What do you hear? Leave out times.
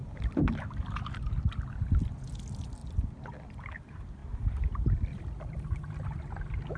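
Wooden canoe paddle dipping and pulling through calm lake water, with soft splashes and trickles and occasional knocks against the canoe's hull.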